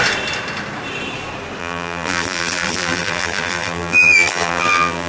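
Hand knocking on a wooden door with glass panes, a burst of knocks at the start and another about two and a half seconds in. About four seconds in comes a louder rattle with a short squeak as the door is unbolted and opened.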